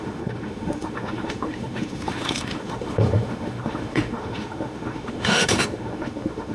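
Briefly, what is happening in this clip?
A metal ladle knocking and scraping against a stainless pot and bowl, about seven separate clinks spread out over the stretch, over a pot of rice porridge simmering with a steady low bubbling.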